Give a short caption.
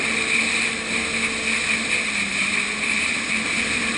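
Jet ski engine running at speed over a steady rush of wind and water spray.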